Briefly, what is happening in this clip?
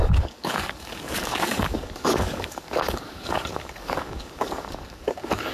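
Footsteps crunching irregularly on dry leaf litter and twigs of a forest floor, with a few dull low thumps.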